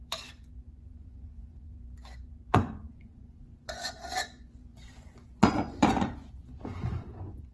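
Metal spoon knocking and scraping against a stainless steel bowl while spooning out tomato sauce, with about four sharp clinks, then scraping as the sauce is spread in a glass baking dish.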